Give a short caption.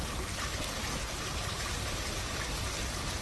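Steady rain falling, a constant even hiss with water trickling and running.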